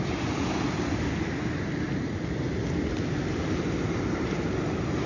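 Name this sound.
sea waves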